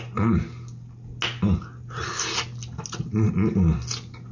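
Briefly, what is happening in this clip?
Close-up chewing and lip-smacking as baked pig feet are eaten by hand, with many short wet clicks over a steady low hum.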